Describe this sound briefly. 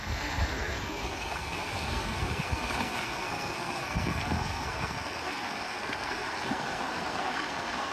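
Sutlej River in flood, its fast water rushing and churning in a steady noise. Low, irregular gusty rumbles sit underneath.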